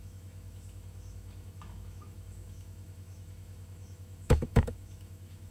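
Two sharp computer mouse clicks in quick succession about four and a half seconds in, over a steady low hum.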